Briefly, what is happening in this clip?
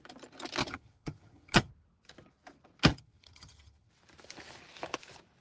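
Small objects handled close to the microphone: irregular rustling and soft knocks, with several sharp clicks scattered through.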